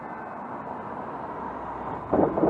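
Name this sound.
car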